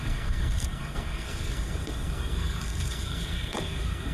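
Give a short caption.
Water poured from a small bucket onto bare garden soil.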